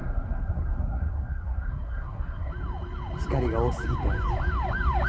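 Emergency-vehicle siren sweeping rapidly up and down, about two sweeps a second, growing louder toward the end over a steady low rumble.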